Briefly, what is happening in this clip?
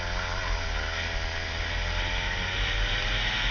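Rotax Max 125cc two-stroke kart engine heard onboard.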